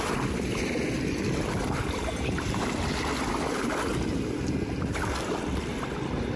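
Wind blowing on the microphone at a lake shore, a steady low rumble, with small choppy waves lapping at the water's edge.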